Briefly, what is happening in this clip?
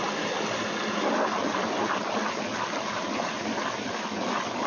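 Water from a garden hose spray nozzle gushing steadily into a 5-gallon bucket of vinegar, filling it.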